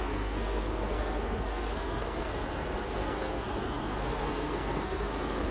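Mercedes Actros 2545 tractor unit's diesel engine idling steadily: a constant low rumble under a broad hiss.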